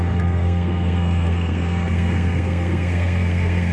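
Small passenger boat's engine running steadily under way, a constant low drone.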